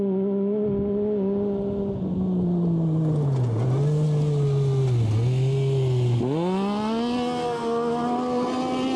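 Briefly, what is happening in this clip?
Yamaha YXZ1000R side-by-side's three-cylinder engine revving hard and easing off over and over as it is driven across loose dirt, the pitch climbing and falling with each throttle run.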